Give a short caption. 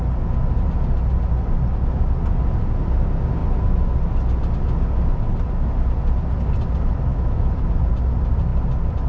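MAN TGX semi truck driving at a steady speed: an even low engine and road rumble with a thin steady whine above it.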